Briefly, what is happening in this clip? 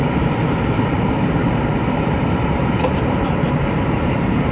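Five-segment solid rocket booster for NASA's Space Launch System firing in a horizontal static test, a steady, unbroken rumble of exhaust noise that holds level throughout.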